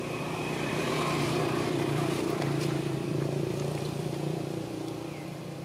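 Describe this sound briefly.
A motor vehicle passing by.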